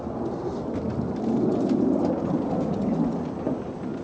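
Steady low rumble of riding an electric unicycle, its tyre rolling off the asphalt path onto a wooden boardwalk, mixed with wind on the microphone; it swells a little midway.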